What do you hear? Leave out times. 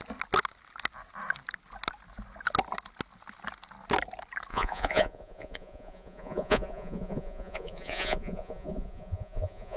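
Rough sea sloshing and splashing against a camera at the water surface in a storm.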